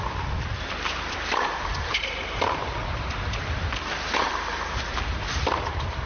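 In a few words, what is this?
tennis ball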